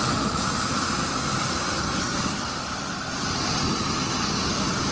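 Propane wand torch running with a steady blast of flame, played over pine boards to char them.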